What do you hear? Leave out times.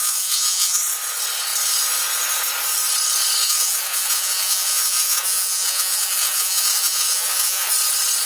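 Hand-held turning tool cutting a spinning wooden blank on a wood lathe: a steady rasping hiss as shavings peel off.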